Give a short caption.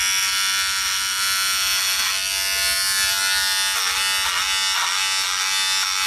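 Handheld electric shaver buzzing steadily as it is run over the chin and neck, cutting through beard hair.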